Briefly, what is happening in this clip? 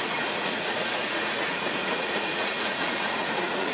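Union Pacific freight cars, covered hoppers and gondolas, rolling past close by: a loud, steady noise of steel wheels running over the rails.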